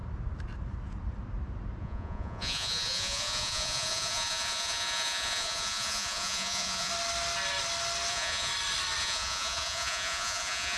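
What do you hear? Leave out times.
Handheld power tool cutting a chrysotile-cement sheet.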